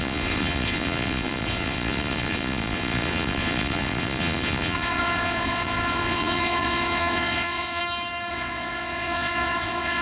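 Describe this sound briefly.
Freight train tank wagons rolling past with steady wheel clatter over the rail joints.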